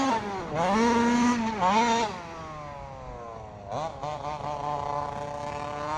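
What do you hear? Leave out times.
RCMAX 46cc two-stroke petrol engine of a 1/5-scale Losi RC truck being driven in bursts of throttle.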